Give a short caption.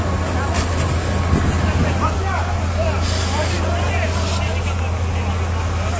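Steady low engine rumble, with distant voices of people calling out over it.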